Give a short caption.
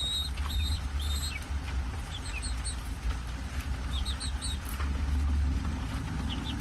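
Young chicks peeping in short clusters of soft, high chirps while pecking at a corn cob, with a few light taps. A steady low rumble runs underneath.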